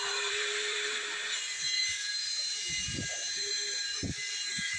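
Small DC cooling fan running with a steady high whine and a rush of air, with a few knocks as the unit is handled.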